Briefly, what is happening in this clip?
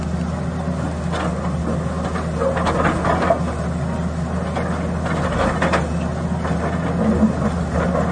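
Tata Hitachi Zaxis 220 excavator's diesel engine running steadily under load as its bucket digs into rocky soil.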